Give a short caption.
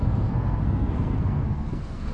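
City street ambience with steady road traffic noise.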